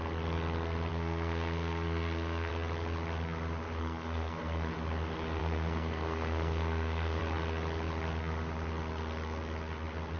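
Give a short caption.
Propeller aircraft engine drone as light planes fly past one after another, the engine pitch bending as each one passes.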